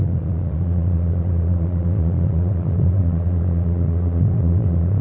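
Car driving along a road: a steady low engine and road-noise rumble.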